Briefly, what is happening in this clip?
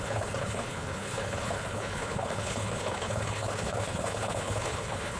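Spatula stirring and scraping carrot halwa in a kadhai, with many light clicks against the pan and a few sharper knocks, over a steady low hum.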